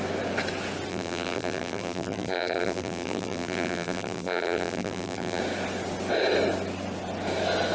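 A tired walker's heavy breathing on an uphill climb, three loud gasping breaths about two seconds apart. Between them a steady low background hum and rustle.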